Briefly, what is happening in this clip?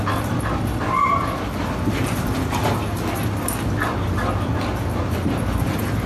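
Two dogs play-fighting: scuffling paws on dirt and small knocks.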